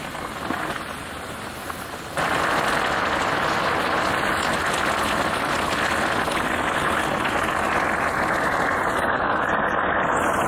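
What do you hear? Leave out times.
Ramen broth bubbling at a rolling boil in a pot, a dense steady fizz of bursting bubbles.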